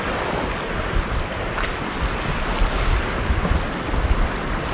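Ocean waves washing onto a beach, mixed with wind buffeting the microphone in gusts.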